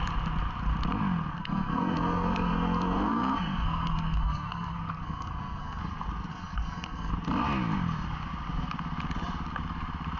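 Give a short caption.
Motocross bike engine running at low revs.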